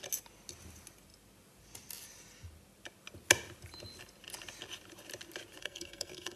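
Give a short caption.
Small screwdriver working out the tiny screws of a hard disk drive's platter clamp: faint, irregular metal clicks, ticks and short scrapes of tool on screw head and clamp.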